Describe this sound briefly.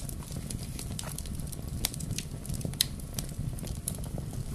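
Wood campfire crackling, with irregular sharp pops over a low steady rumble.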